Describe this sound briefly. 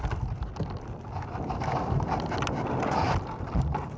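Wind buffeting the microphone of a camera hanging from a tethered balloon payload, with a steady low rumble and a few sharp knocks or clicks.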